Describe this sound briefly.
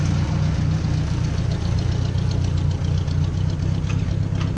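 Ford 640 tractor's four-cylinder engine running at a steady idle.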